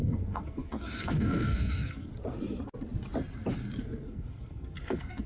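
A spinning reel's drag buzzing for about a second as a hooked fish pulls line against the bent rod. Around it are scattered knocks and clicks, with low water and wind noise.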